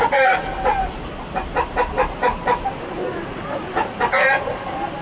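Chickens clucking in a steady run of short clucks, about three or four a second, with two louder, higher calls: one under half a second in and one near the end.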